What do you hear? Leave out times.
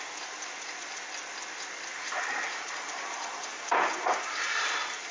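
A glass beer mug being set down on a table.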